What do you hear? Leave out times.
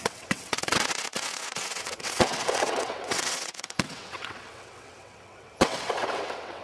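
Consumer 1.4G fireworks going off.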